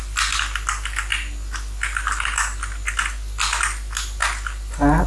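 Typing on a computer keyboard: irregular, quick keystroke clicks over a steady low hum. A voice starts near the end.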